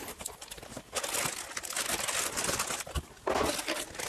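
Plastic packaging bags crinkling faintly as wrapped parcels are lifted out of a cardboard box, with a louder flurry of crinkling about three and a half seconds in.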